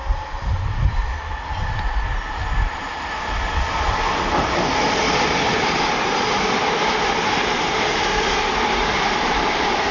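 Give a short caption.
c2c Class 357 electric multiple unit passing at speed.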